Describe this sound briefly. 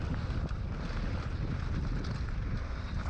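Wind buffeting the microphone of a camera on a mountain bike riding fast downhill, over a steady low rumble of the Specialized Enduro's tyres on hardpacked dirt trail. Scattered short clicks and rattles from the bike run through it.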